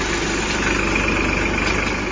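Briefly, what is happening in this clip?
Diesel engine of a Powertrac (Escorts) tractor running steadily as it drives with a mounted disc plough.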